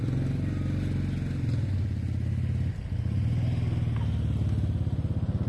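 Motorcycle engine idling steadily at low revs, dipping briefly about halfway through.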